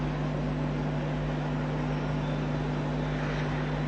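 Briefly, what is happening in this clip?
Steady low electrical hum and hiss of the sound system.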